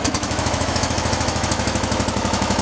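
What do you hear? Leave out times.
Hustler FasTrak zero-turn mower's engine running steadily with a rapid, even pulse, just started through a push-button starter switch that bypasses the key switch's faulty start circuit, which only clicked.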